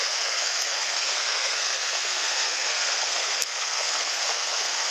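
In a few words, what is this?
stream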